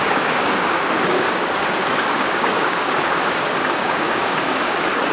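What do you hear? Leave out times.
Water pouring and splattering in many thin streams from a moss-covered tufa overhang: a steady rushing and splashing.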